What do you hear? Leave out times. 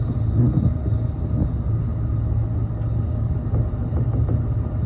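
E233-series electric train running at speed across a steel truss bridge, heard from behind the driver's cab: a steady heavy rumble with a faint steady hum and a few sharp clicks from the wheels on the rails.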